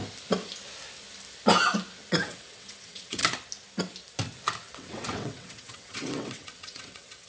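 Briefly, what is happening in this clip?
Wontons deep-frying in hot oil in a steel wok, sizzling steadily.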